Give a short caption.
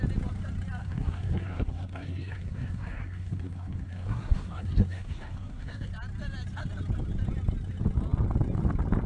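A motor engine running steadily with a low hum, under people talking.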